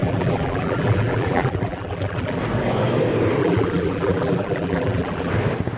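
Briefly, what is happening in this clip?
O scale model train running on its track, heard from a camera riding on the front.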